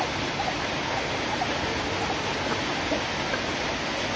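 Steady rain falling, a constant even hiss.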